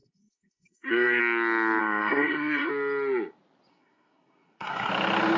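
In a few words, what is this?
cow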